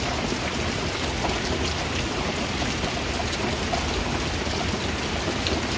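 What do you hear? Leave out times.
Heavy rain falling steadily: a dense, even hiss of rain with many small drop ticks through it.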